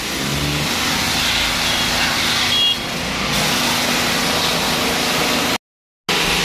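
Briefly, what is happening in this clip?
Pressure washer running: its motor-driven pump hums steadily under the hiss of the high-pressure water jet spraying down a motor scooter.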